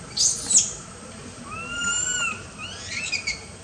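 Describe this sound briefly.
Baby macaque crying.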